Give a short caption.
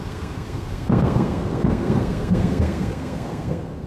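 Thunderstorm.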